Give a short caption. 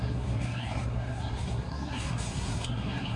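Cloth rubbing along a kukri blade as the packing oil is wiped off, over steady low background noise, with birds chirping a few times.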